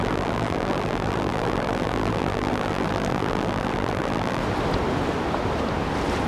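Steady rushing noise of fast river current and wind buffeting the microphone.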